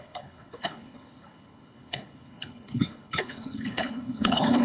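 Sparse, irregular light taps and clicks of a small bird pecking at seeds in glass bowls on a wooden feeder shelf, some followed by a brief high ring. About four and a half seconds in, a low steady hum rises underneath.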